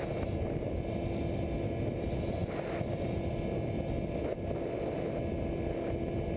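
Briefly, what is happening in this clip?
Electric motor and propeller of a Skywalker 1900 FPV plane in flight, heard from a camera on board: a steady hum holding one pitch, over heavy rushing wind noise.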